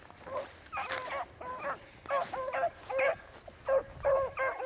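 Beagles baying on a scent trail: a steady string of short, pitched calls, about two to three a second, getting louder in the second half.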